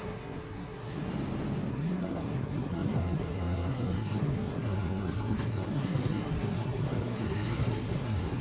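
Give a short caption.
Ferry's diesel engines running under way, mixed with wind buffeting the microphone and water washing past the hull.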